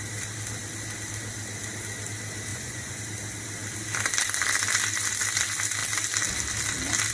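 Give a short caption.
Shallots and garlic frying in hot coconut oil in a small pan, a steady sizzle over a low hum.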